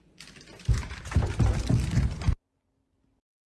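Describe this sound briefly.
Metal baking pans clicking and scraping against each other on a countertop.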